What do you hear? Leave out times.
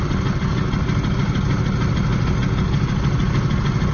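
The Lockheed Model 12's radial engines idling just after start-up, a steady, fast, low pulsing rumble with no change in speed.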